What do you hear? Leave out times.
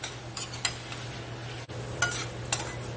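Cubed beef sizzling in melted butter in a stainless steel pan. A utensil stirs it, clinking and scraping against the metal in irregular short knocks.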